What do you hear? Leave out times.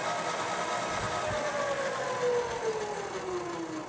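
Electric hub motor of a small 36-volt e-bike, spun up under throttle.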